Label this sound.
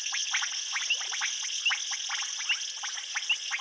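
frogs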